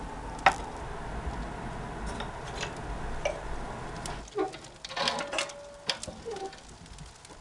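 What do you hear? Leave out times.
Small Cubic Mini wood stove being lit: scattered light clicks and knocks of kindling sticks and the stove's metal door and latch being handled.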